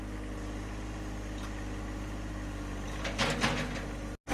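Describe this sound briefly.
John Deere 1025R compact tractor's three-cylinder diesel engine running steadily while it backfills a trench with its front loader. Its note steps louder or quieter a few times.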